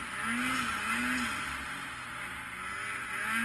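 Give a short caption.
Ski-Doo Freeride 850 two-stroke snowmobile engine revving up and down over and over as the throttle is worked through deep powder, over a steady rushing hiss of snow and wind.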